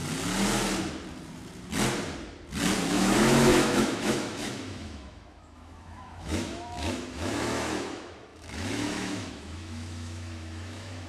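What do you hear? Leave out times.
Monster truck engine revving hard and repeatedly, its pitch rising and falling.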